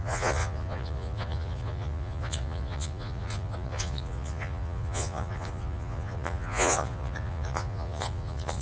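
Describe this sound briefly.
Close-miked eating sounds of a person eating rice and curry by hand: wet chewing and mouth smacks with scattered short sharp clicks, over a steady low hum.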